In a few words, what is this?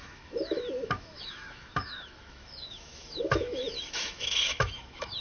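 pigeon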